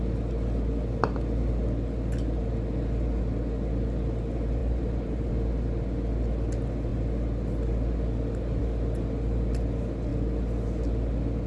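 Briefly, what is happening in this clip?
Steady low mechanical hum with a constant tone, such as a fan or appliance motor running.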